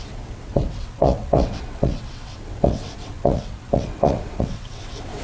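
Dry-erase marker writing on a whiteboard: a faint series of about ten short, separate strokes as a limit expression is written out.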